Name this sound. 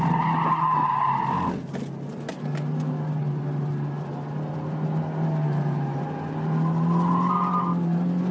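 sports car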